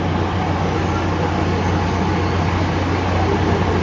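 Machinery running steadily nearby: a constant low hum under a loud, even mechanical drone.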